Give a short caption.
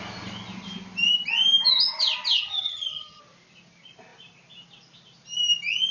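Oriental magpie-robin (kacer) singing.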